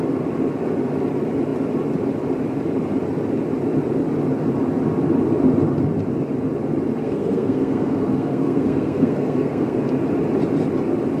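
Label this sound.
car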